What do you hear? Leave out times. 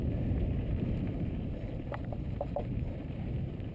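Mountain bike rolling down a dirt singletrack, heard from a helmet camera: a steady low rumble of tyres on dirt and wind on the microphone, with a few sharp clicks and rattles from the bike.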